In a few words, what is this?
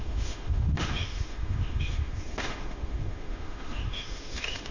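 axe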